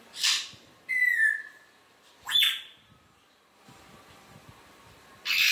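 African grey parrot calling: a harsh squawk, then a falling whistle, then a quick upward-sweeping whistle, and another harsh squawk near the end.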